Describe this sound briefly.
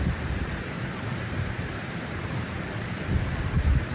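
Water pouring over a small weir, a steady loud rush.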